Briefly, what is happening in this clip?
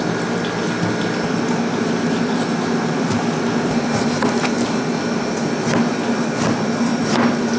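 Kitchen work sounds: scattered clicks and taps over a steady low hum.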